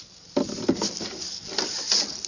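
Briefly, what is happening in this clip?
Dry sticks and dead leaves crackling and rustling as they are gathered up by hand, in irregular snaps and clicks, with the rub of the phone against the hand.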